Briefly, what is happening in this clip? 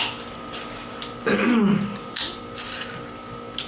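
Scattered sharp clicks and snaps of people eating boiled blue crab, shrimp and corn by hand.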